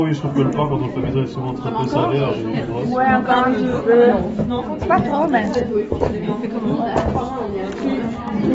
L'Hocaille, Ottignies-Louvain-la-Neuve, Belgique - KAP Le Levant
The workshop is near to the end. People are kneading the bread and everybody is happy. As this is friendly, ambience is very noisy ! After kneading, students will go back home and they will be able to bake it. Persons with down syndrome taught perfectly students.
Ottignies-Louvain-la-Neuve, Belgium, 24 March 2016